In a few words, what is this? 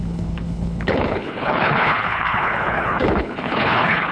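rifle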